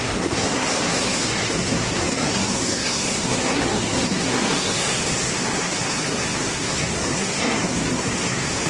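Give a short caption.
Heavy rain falling steadily, a dense even hiss of drops on corrugated metal roofs and a concrete window ledge.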